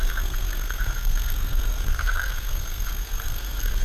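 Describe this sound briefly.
Kayak being paddled through still water: paddle blades dipping and dripping in an irregular rhythm over a steady low rumble.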